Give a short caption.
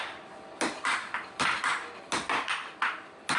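Plastic air hockey mallets hitting the puck, and the puck clacking around the table: an irregular string of sharp knocks, some in quick runs.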